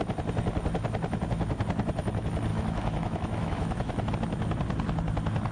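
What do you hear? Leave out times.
Helicopter flying overhead, its rotor beating fast and steady over the engine noise.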